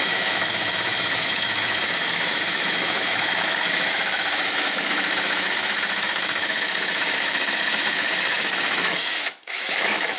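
A Morse 9/16-inch bi-metal hole saw in a drill cutting into a steel door skin under light pressure. It makes a steady grinding whine with several high ringing tones, then stops about nine and a half seconds in.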